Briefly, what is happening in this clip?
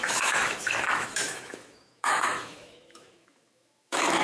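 Small plastic toy kitchenware (cups, pans, a toy stove, a plastic basket) clattering and clicking against each other and the tabletop as the pieces are picked up and set down, in about six bursts with silent gaps between.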